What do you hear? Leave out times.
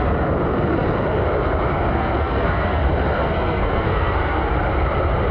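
An F-15 jet taking off on afterburner, a loud, steady jet noise that holds throughout.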